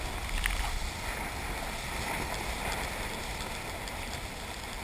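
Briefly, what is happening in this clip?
Skis sliding over packed, groomed snow on a downhill run: a steady scraping hiss.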